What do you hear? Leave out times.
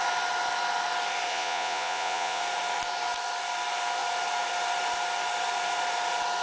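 Bosch Quattro Ion PHD5767 hair dryer running: its fan motor gives a steady whine over the hiss of blown air.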